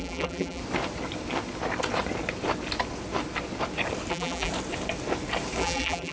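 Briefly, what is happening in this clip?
A person chewing a mouthful of grilled pork wrapped in raw onion, close to the microphone: soft, irregular wet clicks and small crunches.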